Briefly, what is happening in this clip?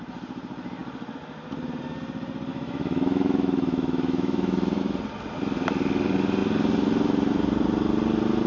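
Honda CB500X parallel-twin engine heard from the rider's seat on the move, with wind and road noise.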